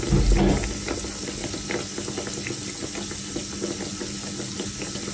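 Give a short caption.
Oil sizzling quietly in a frying pan around pieces of curd-cheese dough.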